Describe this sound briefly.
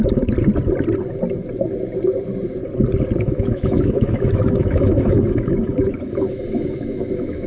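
Scuba diver breathing through a regulator, heard underwater.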